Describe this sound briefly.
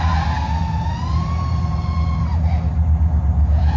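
DJI FPV drone's motors and DalProp Spitfire props whining in flight, the pitch rising and falling several times as the throttle changes, over a steady low hum.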